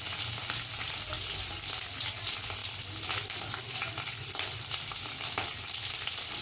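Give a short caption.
Hot oil sizzling steadily in a kadai with fine crackling as green chillies, shallots, a dried red chilli and freshly added curry leaves fry with mustard seeds.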